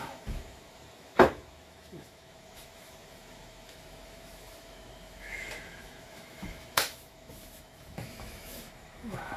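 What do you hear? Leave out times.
Handling noises at a wooden worktable while it is wiped with oil: a rag and a tin of wood oil being handled, with scattered sharp knocks and clicks.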